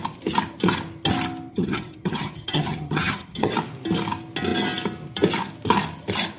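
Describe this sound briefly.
Metal ladle stirring and scraping crushed rice against the bottom of a metal pot as it roasts in ghee, quick repeated scrapes and clinks. The rice is starting to turn light brown.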